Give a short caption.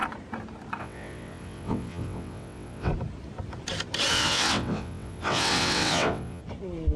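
Cordless drill run in several bursts, drilling into wooden boards.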